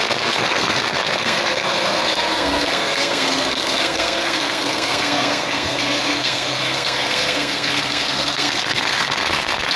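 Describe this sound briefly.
Heavy rain falling steadily, with close, sharp drop hits on the awning overhead.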